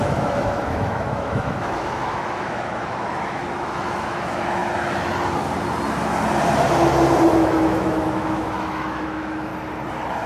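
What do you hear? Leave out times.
Diesel articulated lorries pulling up a long uphill grade under load, one after another, each swelling and fading as it passes, with cars and tyre noise in between.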